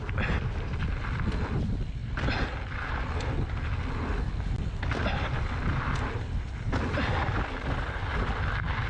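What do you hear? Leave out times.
Mountain bike being ridden on a dirt trail: wind buffeting the camera's microphone in a heavy low rumble, with tyre noise on the dirt and frequent short knocks and rattles as the bike goes over bumps.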